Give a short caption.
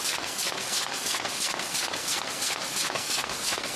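Signature FG folder-gluer running cardboard six-bottle carrier blanks through.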